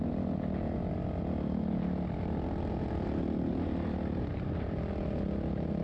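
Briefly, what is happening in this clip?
Dirt bike engine running steadily under way, heard from on board the bike.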